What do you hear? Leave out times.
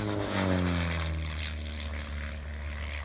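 Propeller aerobatic plane making a fast, low pass.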